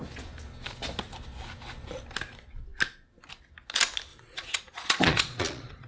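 Sharp metallic clicks and clacks of a semi-automatic 12-gauge shotgun's action being handled, with dummy shells caught in a double feed after the shell-release button was bumped. The clicks come irregularly, with the loudest cluster in the second half.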